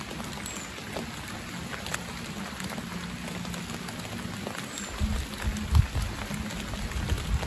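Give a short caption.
Light rain pattering faintly, with scattered individual drop ticks.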